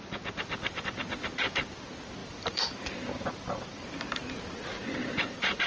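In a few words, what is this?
bat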